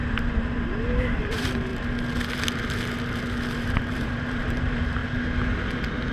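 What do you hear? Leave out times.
Yamaha snowmobile engine running at a steady cruise under the rider, with a constant drone and the rush of the track and wind over the machine.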